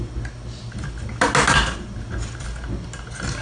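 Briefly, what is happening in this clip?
Laser-cut plywood parts of a wooden mechanical model clicking and knocking together as they are handled and pressed into place.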